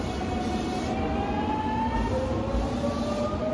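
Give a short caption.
A train running and pulling away.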